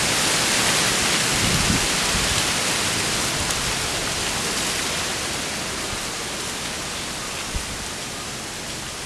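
A steady, even hiss that slowly fades, with one short low thump about seven and a half seconds in.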